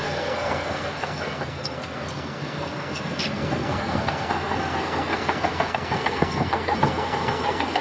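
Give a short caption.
Heavy diesel earthmoving machinery running continuously: an engine holding a steady idle.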